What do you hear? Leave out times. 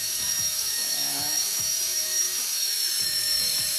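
Small 4-channel remote-control toy helicopter in flight, its electric motor and rotor giving a steady high-pitched whine that wavers slightly in pitch.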